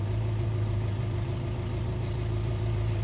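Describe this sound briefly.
Narrowboat's diesel engine running steadily at low canal speed, an even drone with a strong low hum.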